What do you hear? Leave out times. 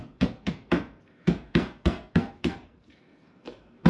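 Meat mallet pounding raw steak on a cutting board to tenderize it.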